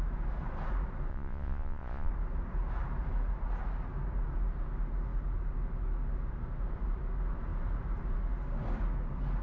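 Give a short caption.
Car driving on a city street: a steady low rumble of engine and tyre noise.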